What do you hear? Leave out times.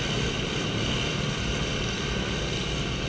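Several small pit bike engines running at once, their pitches rising and falling as the riders rev.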